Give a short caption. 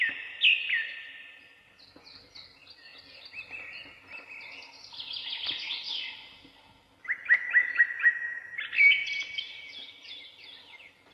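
Many birds chirping and singing, with overlapping quick calls.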